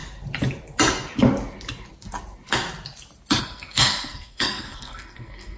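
Metal fork clinking and scraping against a ceramic bowl while it mixes raw chicken strips in a wet spice marinade: about ten sharp, irregular taps.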